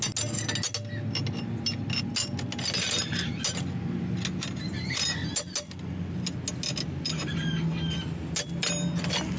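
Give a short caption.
Rusty scrap steel rods and pipes clinking and clattering against one another in a scrap pile, in irregular clusters of sharp metallic clinks. A steady low hum runs underneath.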